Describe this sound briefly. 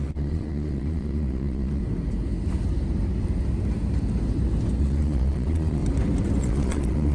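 Inside the cabin of an Airbus A320-family airliner landing: a steady low rumble of engines and rushing air.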